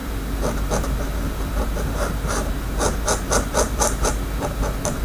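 Tachikawa Maru Pen dip-pen nib scratching across paper in short, quick strokes. They start about half a second in and come fastest near the middle, about five a second.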